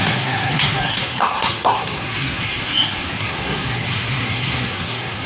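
Steady low mechanical hum, with three sharp metallic clinks close together about one and a half seconds in.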